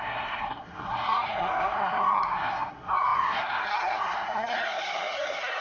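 Car tyres squealing as the car drifts sideways at speed, in long, high-pitched screeches broken by two brief gaps.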